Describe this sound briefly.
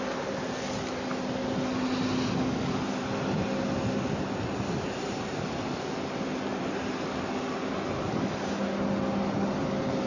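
Steady drone of a large container ship's engine machinery passing close by, with several low hum tones fading in and out over a continuous rushing noise.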